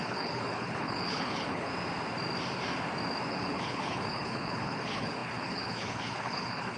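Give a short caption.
Crickets chirping.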